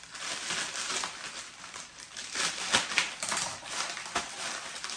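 Plastic poly mailer being torn open and handled: irregular rustling and crinkling with short sharp rips, the sharpest about three seconds in.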